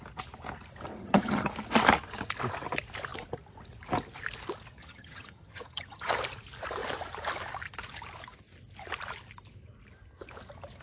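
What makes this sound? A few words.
water splashing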